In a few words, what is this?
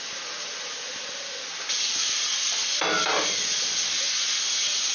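water tap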